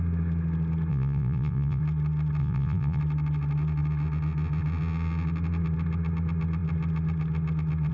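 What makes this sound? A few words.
motorcycle engine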